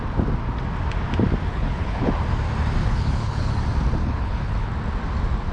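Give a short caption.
City street traffic, cars and trucks passing, heard from a moving bicycle, over a steady low rumble.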